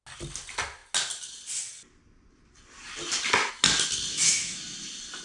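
A toy car rolls down a paper ramp with a rising rush, flies off the curved jump, and lands with a sharp clack on a tile floor about three and a half seconds in, then clatters and bounces along it. A few clicks and knocks come before the run.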